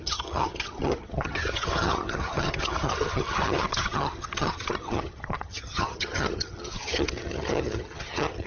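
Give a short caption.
Crushed ice crunched and chewed in the mouth, close-miked: a dense, continuous run of crackling crunches. A metal spoon scrapes and scoops the ice in a glass bowl in between bites.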